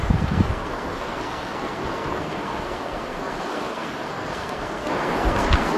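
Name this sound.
river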